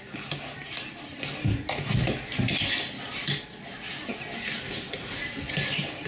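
A fork stirring thick cake batter in a mixing bowl, with irregular scrapes and clinks against the bowl.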